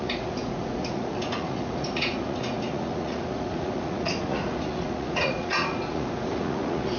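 Light metallic clicks and ticks from bicycle spokes and spoke nipples being adjusted by hand while truing a wheel, irregular and a few per second at most, the sharpest about five and a half seconds in. A faint steady hum lies underneath.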